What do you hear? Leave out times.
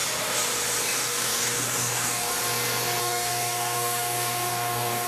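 Tormach 1100MX CNC mill with a quarter-inch three-flute end mill cutting metal on a 3D adaptive roughing toolpath.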